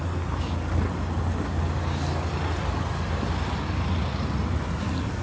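Road traffic on a snowy city street: a steady low rumble, with a vehicle passing and swelling up about one and a half to two and a half seconds in.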